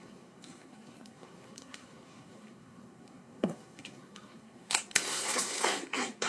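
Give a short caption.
Close-up eating sounds of boiled crawfish: soft chewing and scattered small clicks and cracks of shell.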